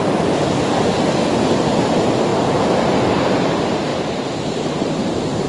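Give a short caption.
Ocean surf breaking and washing up a sandy beach: a steady rushing wash that swells and eases in slow surges, with wind buffeting the microphone.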